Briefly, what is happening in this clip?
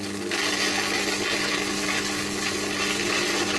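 Bug zapper grid driven by microwave oven transformers, arcing and sizzling continuously through sprigs of Leylandii caught between its wires, over a steady low hum.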